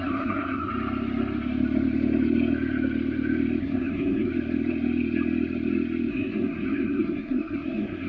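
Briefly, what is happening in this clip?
Triumph Tiger adventure motorcycle's three-cylinder engine running at low revs as the heavy bike crawls down a rough, rocky dirt road, with scattered clatter from stones and the bike.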